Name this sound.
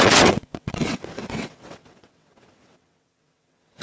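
lapel microphone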